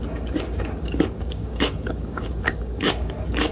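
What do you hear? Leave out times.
A person chewing a mouthful of stir-fried sausage and vegetables.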